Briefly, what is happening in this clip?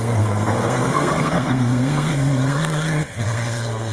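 Cross-country rally car engine revving hard, its pitch climbing and dropping back again and again as it shifts gears.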